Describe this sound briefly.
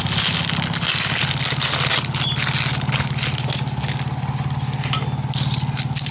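Metal parts of an old child's bicycle being handled and fitted by hand with small tools: scattered clicks, taps and scrapes.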